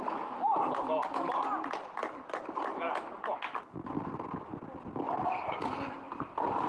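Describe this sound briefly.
Tennis balls struck by racquets in rallies on a clay court: sharp hits, some in quick runs, over background voices.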